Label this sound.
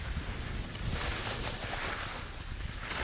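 skiing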